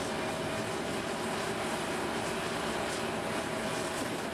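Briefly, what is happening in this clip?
Heavy diesel earthmoving machinery, a large hydraulic excavator working with articulated dump trucks, running steadily under load.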